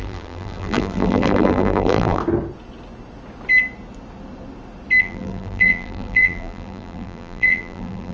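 A freezer drawer slides shut and ends in a thud, over a low hum. Then a microwave's keypad beeps five times as its timer is set to seven minutes.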